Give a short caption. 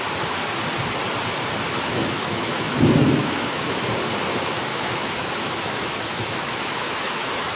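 Heavy driving rain pouring steadily on trees and ground.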